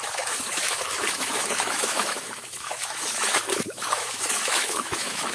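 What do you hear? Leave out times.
Muddy water sloshing and splashing steadily as a plastic toy is swished and scrubbed by hand in shallow water, with many small irregular splashes.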